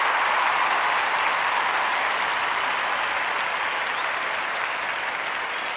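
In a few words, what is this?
applause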